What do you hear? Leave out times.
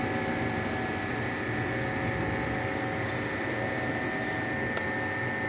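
Milling machine running.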